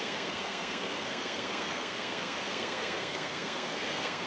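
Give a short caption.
Flood water rushing steadily through a metal culvert pipe, draining as the beaver dam blocking it is pulled out, heard from inside the pipe.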